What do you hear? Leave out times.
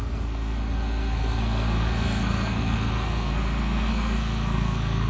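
Hitachi ZX225USLC-5B excavator's diesel engine running steadily.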